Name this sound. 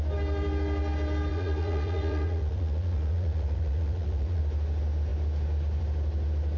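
train horn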